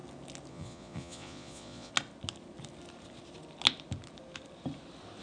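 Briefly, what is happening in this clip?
Soft squishing and crinkling handling noises with many scattered sharp clicks and a few soft thumps.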